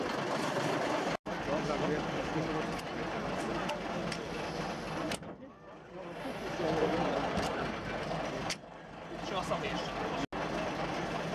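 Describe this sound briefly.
Vintage Jelcz 'ogórek' bus's diesel engine running as the bus pulls up and stands, under the chatter of people close by.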